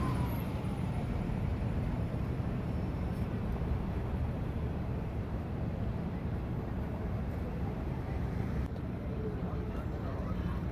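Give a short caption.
City street traffic: a steady rumble of passing cars.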